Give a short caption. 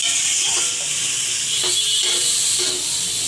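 Ridge gourd cubes and ground masala frying in hot oil in a metal kadhai, sizzling steadily while a spatula stirs them, scraping and clicking against the pan again and again.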